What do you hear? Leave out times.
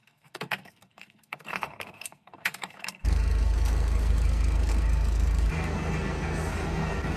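Handling clicks and knocks.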